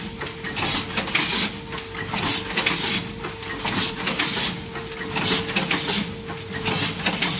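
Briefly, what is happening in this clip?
Acepack DS-180S horizontal form-fill-seal machine running as it forms bottle-shaped stand-up pouches from film.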